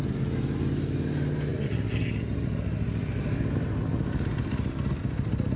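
An engine running at a steady speed, a low drone that shifts slightly about one and a half seconds in.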